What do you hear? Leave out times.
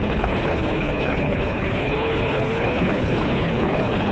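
LKTR 120 FPV racing quadcopter's brushless motors and propellers whining.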